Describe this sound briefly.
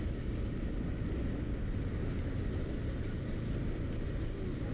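Honda CBR150 motorcycle riding at speed: a steady rush of wind noise with the engine running underneath.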